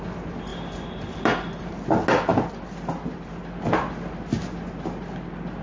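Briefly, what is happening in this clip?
Hands kneading a soft milk-powder and coconut dough in a steel plate.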